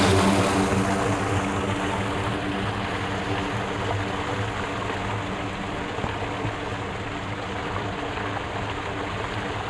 Vyskov, Czechia - whirl
whirl from place where the upper lake streams to the lower lake of the sedimentation pool.